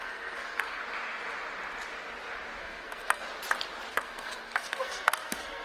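Table tennis rally: the ball clicks sharply off the rackets and the table in quick alternation, about two to three strikes a second, starting about halfway through after a single click about half a second in.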